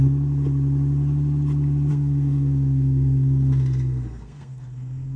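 Off-road vehicle's engine running at steady revs as it crawls over rock, then dropping off sharply about four seconds in.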